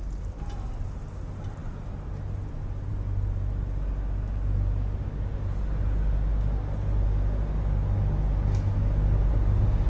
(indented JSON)
{
  "title": "Berlin: Vermessungspunkt Friedel- / Pflügerstraße - Klangvermessung Kreuzkölln ::: 01.04.2011 ::: 01:05",
  "date": "2011-04-01 01:05:00",
  "latitude": "52.49",
  "longitude": "13.43",
  "altitude": "40",
  "timezone": "Europe/Berlin"
}